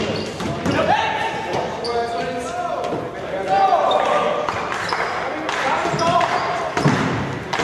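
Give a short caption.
Indoor floorball game: players calling and shouting over repeated sharp clacks of plastic sticks and ball hitting sticks, floor and boards, with the echo of a large sports hall.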